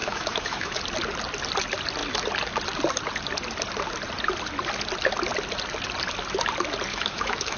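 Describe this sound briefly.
Running water trickling steadily, with no let-up or change.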